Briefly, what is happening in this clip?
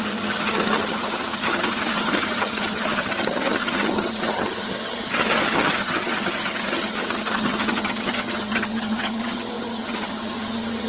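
Bissell PowerForce upright bagless vacuum cleaner running steadily over carpet: a motor hum with a high steady whine.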